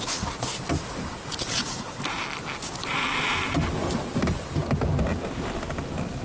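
Rustling and scattered snaps and clicks in forest undergrowth as a brown bear walks over the moss and shrubs. There is a short hiss about three seconds in and a dull thud just after.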